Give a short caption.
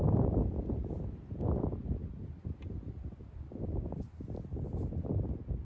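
Suffolk Pony two-stroke stationary engine running unevenly, its sound surging and fading irregularly, mixed with wind on the microphone.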